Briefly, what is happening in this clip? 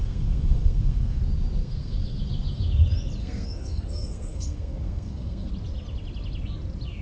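Birds singing and calling over a low background rumble.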